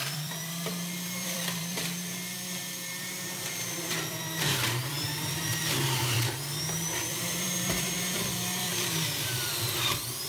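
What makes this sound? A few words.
juicer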